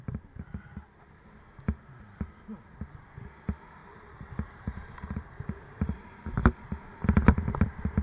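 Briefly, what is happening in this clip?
A Raleigh Mustang Elite bicycle and its mounted camera rattling and knocking over a rough road surface, picked up through the mount.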